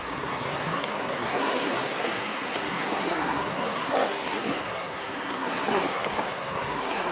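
Small waves lapping and washing over a sandy shoreline at the water's edge, a steady rush of water.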